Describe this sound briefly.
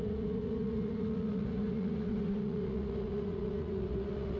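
Suzuki GSX-R1000 K6's inline-four engine running steadily at high revs under way.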